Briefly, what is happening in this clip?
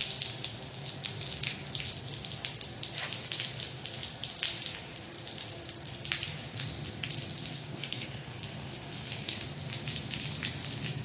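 Rainwater leaking into an underground car park, splashing and dripping onto the flooded concrete floor: a steady wash of water with many sharp drops falling through it.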